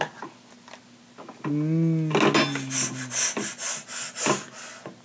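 Plastic toy food and toy cookware being handled: light clicks, then a quick run of scraping, clattering strokes as the pieces rub against each other, with a short hummed voice in the middle.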